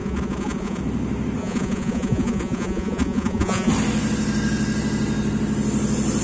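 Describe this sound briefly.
Two-cavity semi-automatic PET blow moulding machine running.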